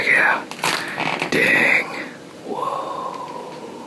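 A person whispering and breathing close to the microphone in a few short breathy bursts, with a faint steady tone in the last second or so.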